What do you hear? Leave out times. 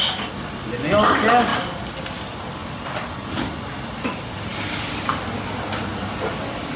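Scattered clinks and taps of glass bottles and a shot glass being handled and set down on a stone bar counter while a shot cocktail is mixed.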